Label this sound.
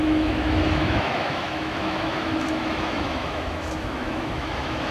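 jet airliner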